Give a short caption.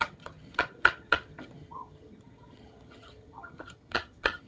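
Knife chopping garlic cloves on a bamboo cutting board: uneven runs of sharp knocks as the blade hits the wood, with softer handling sounds in between.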